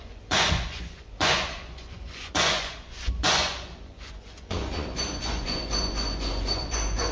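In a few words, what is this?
hammer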